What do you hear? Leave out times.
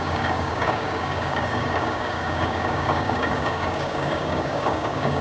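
Gas stove burner running under a steel pot of water with peas being blanched: a steady low hum with faint scattered ticks as the water heats back toward the boil.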